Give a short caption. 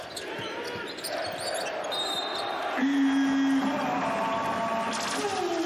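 Live basketball game sound: a ball dribbling on the court amid crowd noise and voices.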